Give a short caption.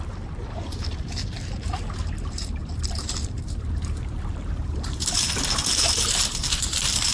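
Water sloshing and trickling at the shoreline over a steady low rumble.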